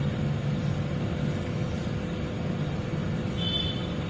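Steady low background rumble with a faint constant hum. A short, high-pitched tone sounds briefly near the end.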